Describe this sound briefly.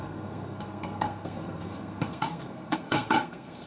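A porcelain plate clinking and knocking against a saucepan as flour crumbs are tipped off it into the pan.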